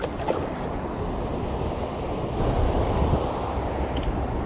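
Steady rushing, rumbling wind noise buffeting the camera microphone, heaviest in the low end, with a few faint clicks.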